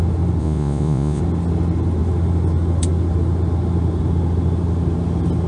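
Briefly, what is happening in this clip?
Cabin noise inside a Bombardier Dash 8 Q400 turboprop in flight.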